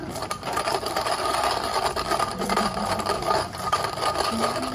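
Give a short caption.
Hand coffee grinder being cranked, its burrs crunching through beans in a fast, steady stream of clicks and rattles.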